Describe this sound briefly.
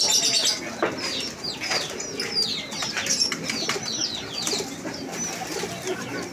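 Domestic pigeons cooing beneath a steady stream of short, high, falling bird chirps, with a few sharp knocks.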